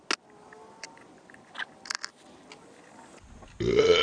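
Small clicks and taps of tools and parts being handled, then near the end a loud pitched whine lasting under a second from a 3/8-inch impact gun spinning up while the bolts on a pump pulley's bushing are run in.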